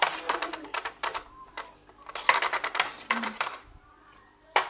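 A utensil clinking and scraping against a stainless-steel baking pan as sliced potatoes in cream are stirred. The clicks come in quick runs with short pauses between them.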